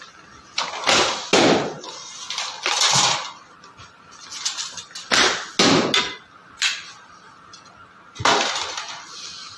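35 lb fiberglass bow shot rapidly: sharp snaps of the bowstring on release and arrows striking the target, several shots a couple of seconds apart with a ringing echo after each.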